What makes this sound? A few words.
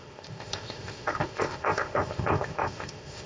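baren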